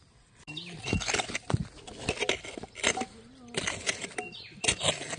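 A small hand digging tool scraping and striking into rocky clay soil, with stones knocking against it. It gives a series of irregular scrapes and knocks starting about half a second in.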